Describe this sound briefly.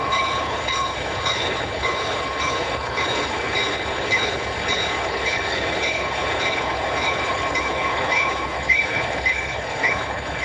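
CN diesel locomotives running past close by: a steady engine drone mixed with wheel and rail noise.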